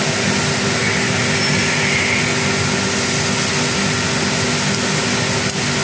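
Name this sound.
machinery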